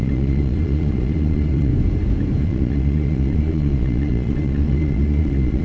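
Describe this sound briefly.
Boeing 767-300ER's jet engines at takeoff thrust during the takeoff roll, heard inside the cabin beside the wing: a steady loud low rumble with a thin, even high whine over it.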